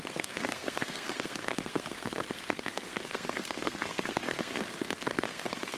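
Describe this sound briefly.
Steady rain falling on surfaces: an even hiss with many small drop impacts ticking through it.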